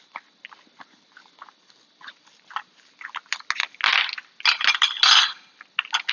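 Kitchen scissors cutting into a plastic pouch of chicken, with the plastic crinkling and crackling. Sparse at first, it gets busy about halfway through, with two sharp snaps.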